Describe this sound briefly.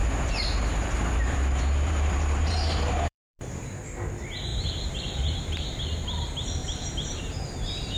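Wild birds calling.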